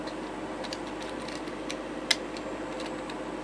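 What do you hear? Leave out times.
Small, scattered clicks and ticks of a screwdriver driving screws into a 3D-printed PLA case.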